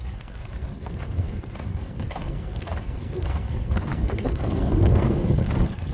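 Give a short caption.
Horses cantering on grass.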